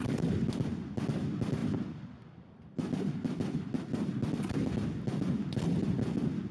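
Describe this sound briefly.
Daytime fireworks fired from the ground.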